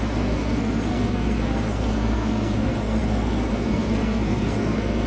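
Beef chunks frying in a skillet on a gas stove: a steady hiss over a low, even hum.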